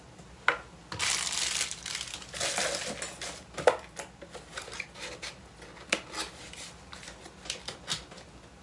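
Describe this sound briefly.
Handling noises of a plastic collectible figure and its cardboard box on a table: scattered sharp taps and knocks.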